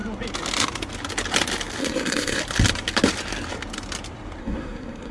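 A Doritos chip bag crinkling as it is handled and pulled open, with one sharp snap a little past halfway through.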